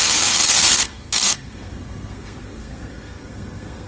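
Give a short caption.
Cordless power tool spinning a socket on an extension bar, undoing a fastener in a van's front bumper undertray.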